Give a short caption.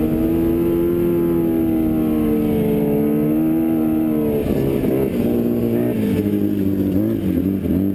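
Snowmobile engine running at speed, with the rush of track and wind.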